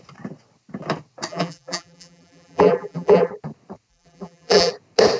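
Darts striking a bristle dartboard: a run of short, sharp knocks, faint at first, then four loud ones in two pairs about half a second apart in the second half.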